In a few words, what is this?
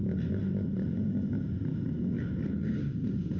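ATV engine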